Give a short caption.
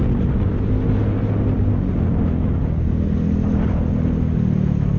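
Yamaha Mio scooter's single-cylinder engine running under way.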